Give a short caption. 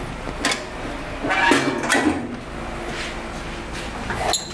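Changing a CWI Scorpion 16-inch jointer-planer over from jointer to planer.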